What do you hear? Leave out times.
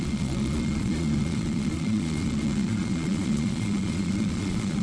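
Boeing 777-300ER's GE90-115B turbofan engines running at taxi power, heard from inside the cabin: a steady low rumble with a thin, steady high tone above it.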